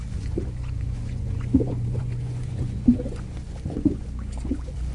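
Steady low hum of a boat's engine idling, with a few light knocks.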